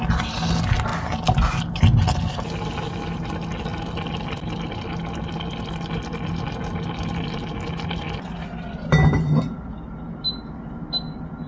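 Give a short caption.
A spoon knocking and scraping against a cast-iron pot while rice is stirred.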